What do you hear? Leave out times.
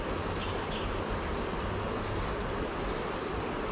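Steady rush of flowing river water, with a few faint, short high ticks scattered through it.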